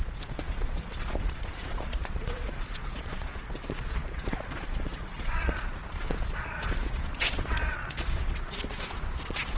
Kalamaja park (former cemetery) - A sonic walk and deep listening to Kalamaja 2 (from Kai Center)
Recorded with a Zoom H4N Pro, pointed at the ground while walking together with 17 other people
A sonic walk and deep listening to Kalamaja - organised by Kai Center & Photomonth, Tallinn on the 3rd of November 2019.
Elin Már Øyen Vister in collaboration with guests Ene Lukka, Evelin Reimand and Kadi Uibo.
How can we know who we are if we don't know who we were?... History is not the story of strangers, aliens from another realm; it is the story of us had we been born a little earlier." - Stephen Fry